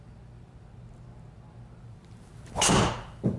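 A PING G425 LST driver strikes a teed golf ball about two and a half seconds in: a loud, sharp crack of the clubhead that fades over about half a second. A shorter, duller knock follows just under a second later as the ball hits the simulator's impact screen.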